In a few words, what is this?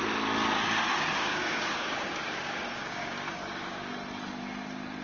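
vehicle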